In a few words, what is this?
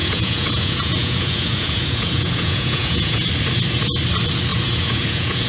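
spray bottle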